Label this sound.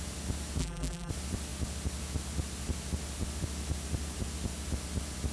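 electrical hum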